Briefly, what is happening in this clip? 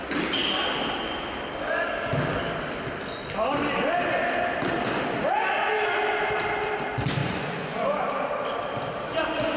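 Futsal ball being kicked and bouncing on a hard indoor court, with several sharp knocks. Players shout and call to each other throughout, with the hall's echo.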